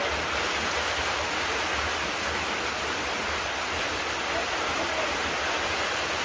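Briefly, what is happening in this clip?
Steady rain falling, an even hiss that holds at one level throughout.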